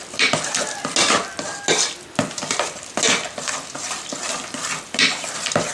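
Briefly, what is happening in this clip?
Wheat-flour and egg cake batter being beaten with a metal utensil in a stainless steel bowl.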